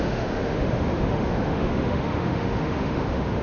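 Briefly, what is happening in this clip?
Surf washing up on the beach, with wind on the microphone: a steady rumbling hiss.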